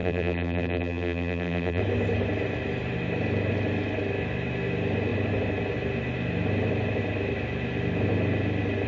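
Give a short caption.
Metal lathe running while a hand-held tool scrapes a spinning meerschaum block, a steady whine over a low hum that throbs rhythmically.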